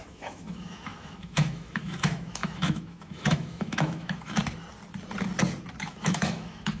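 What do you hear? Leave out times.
Farrier's hand tool scraping and prying packed dirt and straw out of the sole of a horse's hoof, in a long irregular run of short scrapes and clicks.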